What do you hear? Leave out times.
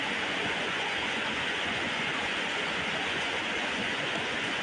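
Heavy rain pouring down in a steady, even rush.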